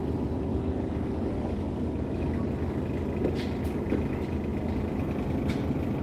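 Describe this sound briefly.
Steady low rumble with a hum running under it, the continuous background noise of a supermarket floor.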